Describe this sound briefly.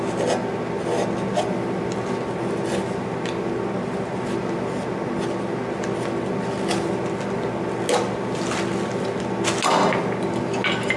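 A hand carving knife cutting and paring white cedar: scattered short scraping cuts and sharp clicks.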